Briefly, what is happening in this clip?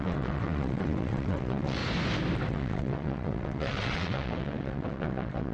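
A steam locomotive hauling a freight train, out of sight, gives a steady low rumble.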